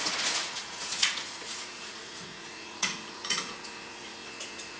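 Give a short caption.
Eating cereal from a bowl: a spoon clinking against the bowl a few times.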